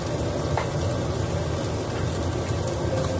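Ribeye steak sizzling as it sears in a hot stainless steel pan, with one sharp clink about half a second in.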